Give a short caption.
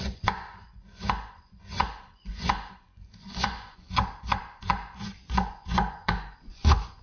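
Kitchen knife chopping vegetables on a wooden cutting board: scattered cuts through tomatoes.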